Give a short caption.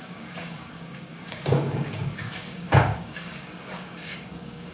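Kitchen utensils knocking and clicking against bowls.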